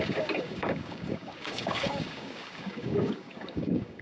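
Water splashing and sloshing against the side of a boat as a hooked fish thrashes at the surface, with wind on the microphone and a couple of sharp knocks.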